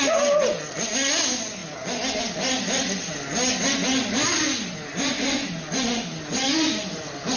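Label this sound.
nitro RC car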